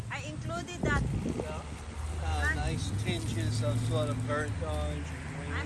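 City street traffic: a vehicle engine's low hum builds about one and a half seconds in and holds steadily, with voices over it.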